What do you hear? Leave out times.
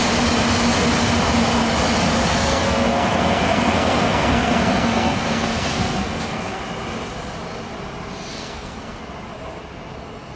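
Doctor Yellow (Class 923) Shinkansen inspection train pulling out and running past, a steady rumble of the cars with a held hum and a higher motor whine.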